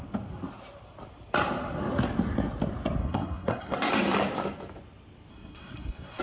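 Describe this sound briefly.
Stunt scooter wheels rolling and clattering over concrete.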